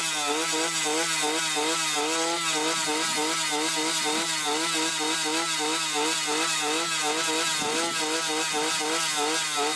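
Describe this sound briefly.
A motor engine running close by.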